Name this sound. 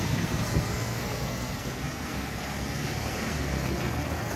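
vehicle engine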